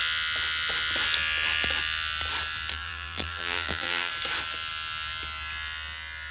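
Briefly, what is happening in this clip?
Electric hair clippers buzzing steadily, with frequent sharp clicks over the buzz.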